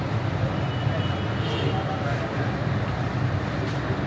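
A steady low hum of background noise, even in level throughout.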